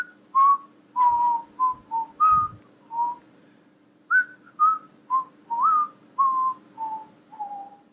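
A man whistling a short, idle tune: about fourteen short notes with a brief pause partway, stopping near the end. A faint steady hum runs underneath.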